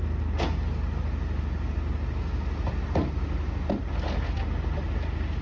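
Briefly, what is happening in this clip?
Diesel tipper truck's engine running while its hydraulic hoist raises the load bed to dump soil.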